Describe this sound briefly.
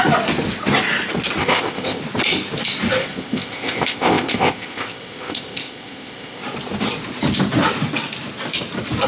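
Small dog panting and whimpering while it darts and pounces after a laser dot on carpet, in irregular short bursts of breath and scuffling.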